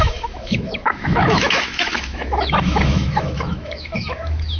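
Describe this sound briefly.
A large flock of free-range hens clucking and calling in short, irregular bursts as they crowd around to be fed.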